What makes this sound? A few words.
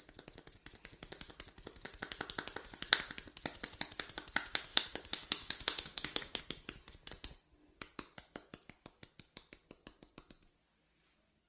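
head massage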